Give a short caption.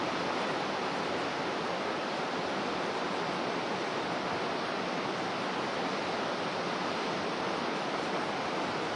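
Rough, storm-driven sea breaking over a rocky shore: a steady, unbroken rush of surf and churning white water.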